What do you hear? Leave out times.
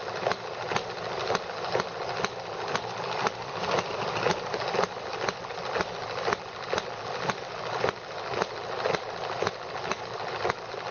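Small horizontal model gasoline engine running steadily.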